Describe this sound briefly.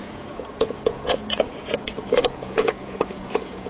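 Antique hand-crank Singer 99K sewing machine being handled and worked, giving irregular metallic clicks and rattles from its works.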